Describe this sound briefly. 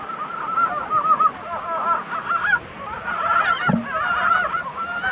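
Breeding chorus of Ezo brown frogs (Rana pirica).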